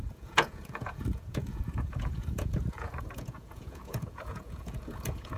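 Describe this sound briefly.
Fishing net being hauled by hand into a small boat: irregular knocks and taps of the net against the hull, over a steady low rumble.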